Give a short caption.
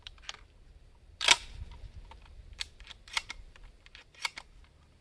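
Shells clicking into the tube magazine of a Girsan MC312 12-gauge inertia-driven semi-automatic shotgun.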